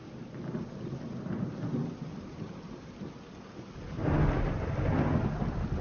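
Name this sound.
thunder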